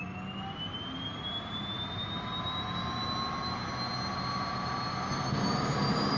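Turbine whine and propeller drone of a twin-turboprop Beechcraft King Air's Pratt & Whitney PT6A engines as it taxis. The whine rises steadily in pitch and grows gradually louder over a steady low drone.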